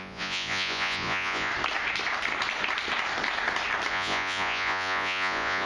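Small audience applauding, a dense patter of hand claps that starts just under half a second in and keeps on steadily.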